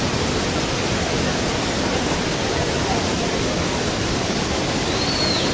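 Waterfall pouring down a rock face, a steady, even rush of falling water. About five seconds in, a short high whistle rises and falls once.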